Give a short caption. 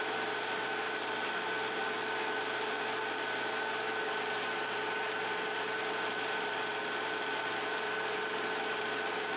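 Film projector running: a steady mechanical whir with a constant high hum, unchanging throughout.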